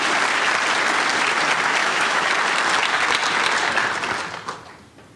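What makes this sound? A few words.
audience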